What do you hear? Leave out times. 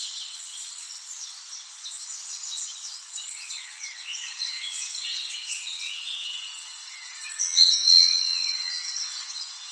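Birds chirping and trilling in repeated bursts of high calls and quick falling sweeps, with quieter stretches between.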